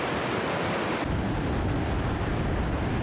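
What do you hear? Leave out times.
Umpqua River rapids rushing steadily.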